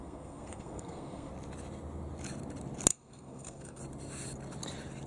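Small hand file scraping at a sharp edge on a wheel hub, with one sharp click about three seconds in.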